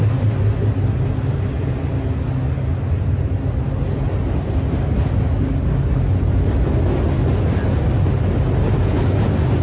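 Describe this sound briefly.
Steady rumble of a long string of autorack freight cars rolling past on steel wheels and rail.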